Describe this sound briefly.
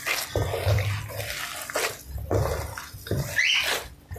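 Gloved hands kneading a damp bulgur köfte paste in a metal bowl: soft, irregular squishing and pressing strokes.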